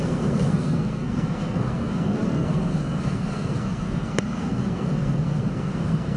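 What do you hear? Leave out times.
Typhoon wind buffeting the microphone in a steady low rumble, with surf breaking against a concrete tetrapod breakwater.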